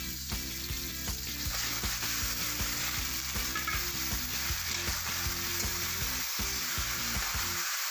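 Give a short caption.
Sliced onion, garlic and tomato sizzling in hot oil in a wok while a spatula stirs them. Later, raw chicken pieces are in the pan and the sizzle grows louder.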